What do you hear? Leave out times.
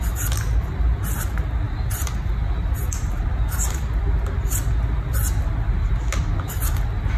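Julienne peeler shredding a firm vegetable into strips: repeated short, crisp scraping strokes.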